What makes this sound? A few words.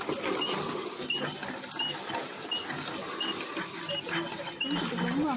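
hand auger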